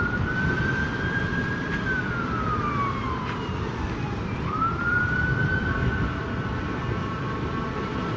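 Emergency vehicle siren wailing over street noise: it rises and holds, slides down over about two seconds, then rises again about five seconds in.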